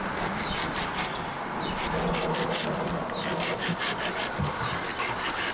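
Fillet knife cutting through a striped bass fillet to skin it, a run of short scraping strokes, several a second.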